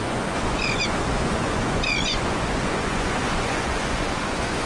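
Steady wash of breaking surf, with a bird giving two short calls, about a second in and about two seconds in.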